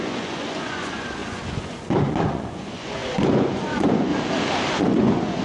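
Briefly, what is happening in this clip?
Aerial fireworks display.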